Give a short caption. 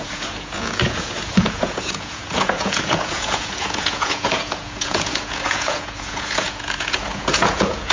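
Cardboard box and paper packaging handled while unpacking: irregular rustling and crinkling of paper and card, with scattered taps and knocks as a hard carry case and a foam grip are taken out and set down.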